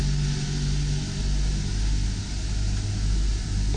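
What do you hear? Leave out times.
Marine air conditioners running, a Dometic 12,000 BTU unit and a compact Mabru 4200 BTU unit: a steady compressor-and-blower hum with airflow hiss.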